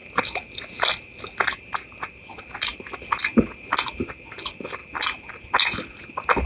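A person chewing a mouthful of steamed chicken taifu dumpling with chutney, close to the microphone: irregular short chewing clicks and crunches, two or three a second.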